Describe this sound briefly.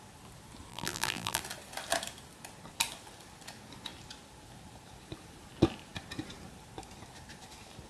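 Silicone spatula scraping a wet blended paste out of a plastic chopper bowl into a metal saucepan.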